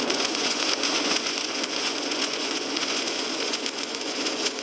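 Stick-welding arc from a covered electrode on an inverter welder, crackling steadily as a bead is run around a pipe joint.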